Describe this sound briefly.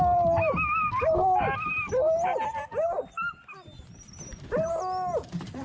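Deer hounds baying as they are turned out for a drive: a string of long, drawn-out cries that waver in pitch.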